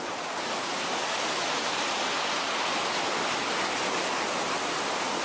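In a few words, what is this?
waterfall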